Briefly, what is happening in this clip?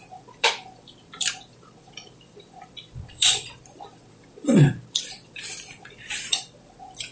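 Close-miked mouth sounds of eating barbecue ribs: irregular wet chewing clicks and lip smacks.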